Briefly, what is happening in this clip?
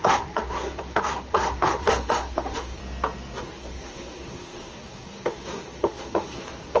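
Chalk stroked rapidly back and forth on a chalkboard, shading in a drawing.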